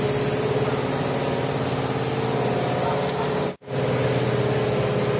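Outrigger fishing boat's engine running steadily under way, over a steady rush of wind and water; the sound cuts out briefly about three and a half seconds in.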